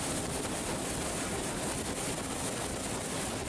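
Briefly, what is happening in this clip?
Motorboat under way at speed: a steady engine hum under the rush of the hull through the water, with wind noise on the microphone.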